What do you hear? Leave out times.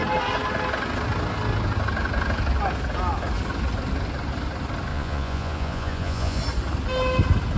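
City street traffic: engines running and tyres on the road.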